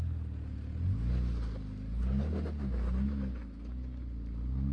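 Jeep Wrangler Sport engine working under load as the vehicle crawls over rutted dirt, revving up and down about halfway through, with some crunching of tyres over dirt and stones.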